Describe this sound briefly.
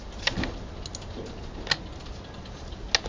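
Scattered, irregular clicks of a computer mouse and keyboard being worked at a desk.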